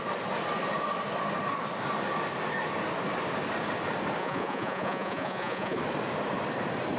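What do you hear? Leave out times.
Freight cars of a long train rolling past, their steel wheels clattering steadily over the rails.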